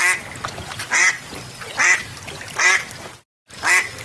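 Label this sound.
duck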